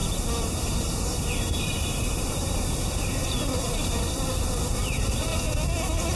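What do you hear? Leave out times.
Flying insects buzzing, a faint wavering hum over a low rumble.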